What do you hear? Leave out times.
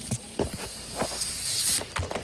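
A child going down a plastic playground slide and stepping off onto wood chips: scattered knocks and thumps.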